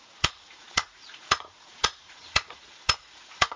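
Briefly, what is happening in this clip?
Hand hammer beating a red-hot iron plate on a stone anvil, hot-forging it into a pan.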